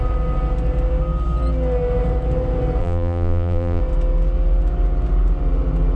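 CAT 246D skid steer's diesel engine running under load while pushing snow, with a steady whine over the engine's rumble. A backup alarm beeps three times, about once a second, then stops about one and a half seconds in.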